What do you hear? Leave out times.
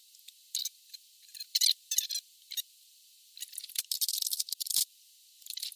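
Hand cutting tool clicking and scraping on a metal rivet in a circuit board as the rivet is cut and the part worked free: a run of short, irregular clicks and scrapes, thin and trebly.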